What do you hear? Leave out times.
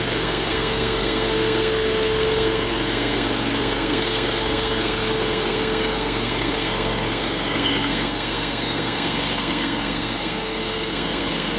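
Homemade band sawmill running steadily while its blade cuts lengthwise through a squared spruce log.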